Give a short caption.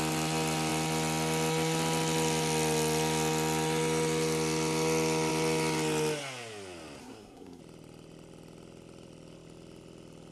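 Mitsubishi TL261 26cc two-stroke brush cutter engine running at high revs.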